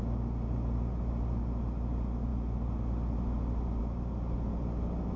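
Cessna 172SP's four-cylinder Lycoming engine and propeller droning steadily, heard from inside the cockpit, with a constant rush of air over it.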